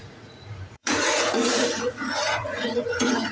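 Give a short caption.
Metal spoon stirring boiling milk in a stainless steel pot, scraping round the pot and clinking against its sides and rim.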